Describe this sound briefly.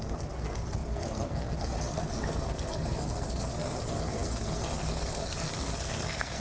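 Breaded green beans sizzling steadily in hot oil in a frying pan, a continuous crackling hiss over a steady low hum.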